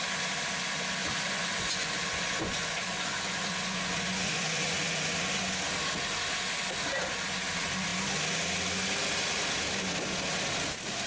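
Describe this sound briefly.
Chevrolet Silverado 1500 running, heard from under the truck at the front lower control arm: a steady mechanical rumble and noise.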